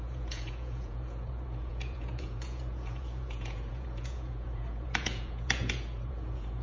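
Hair-cutting scissors snipping hair in scattered sharp clicks, with a cluster of louder snips about five to six seconds in, over a steady low hum.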